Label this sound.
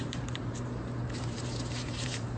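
brake hardware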